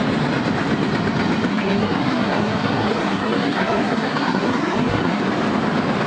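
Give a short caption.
Freight train of tank cars and covered hoppers rolling past at a steady speed, steel wheels running on the rails in a continuous, even rumble.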